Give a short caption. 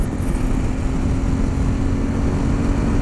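Honda CRF1100L Africa Twin DCT riding at highway speed: heavy wind rush over the helmet microphone with the parallel-twin engine's steady drone underneath.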